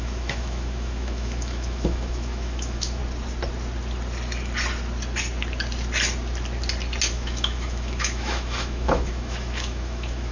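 Raw bone-in chicken pieces being squished and pressed by hand into a glass canning jar: soft wet squelches and small clicks at irregular moments, busiest in the middle, over a steady low hum.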